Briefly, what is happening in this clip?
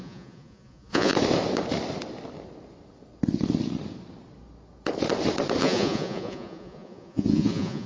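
A 36-shot, 500 g consumer firework cake firing volley after volley.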